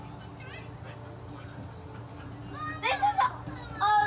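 A young child calling out in a high-pitched voice, twice in quick succession about three seconds in, over a steady low hum and faint voices.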